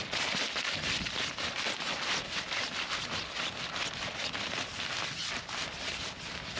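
Rustling and crinkling of a Coleman Touring Dome LX tent's rain fly fabric as it is handled and rolled back by hand, a string of quick irregular scrapes.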